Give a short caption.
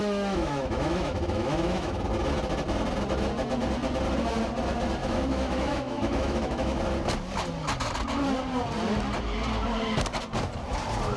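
Touring race car's engine heard from inside the cockpit at a standing start: the throttle is blipped up and down several times.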